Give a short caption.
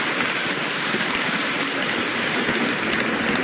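N-gauge model commuter trains running on the layout track: a steady rushing whir of motors and wheels on the rails.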